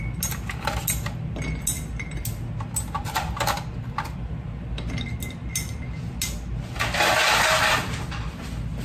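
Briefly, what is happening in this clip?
Ice cubes clinking and knocking as they are taken from a plastic ice box and dropped into a ceramic mug of milky drink, in scattered single clicks with three louder rattling clusters.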